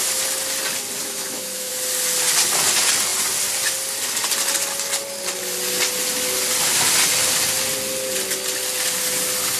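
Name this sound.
vacuum cleaner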